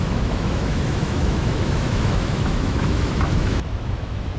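Ocean surf with wind buffeting the microphone in a steady, rumbling hiss. About four seconds in, the sound changes abruptly and the upper hiss falls away.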